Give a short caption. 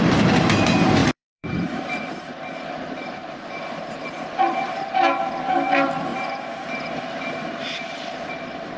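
A freight train of flatcars loaded with wind turbine blades rolls past, its wheels clacking over the rail joints. After a short break, diesel locomotives approach sounding a multi-tone air horn in the long, long, short, long grade-crossing signal.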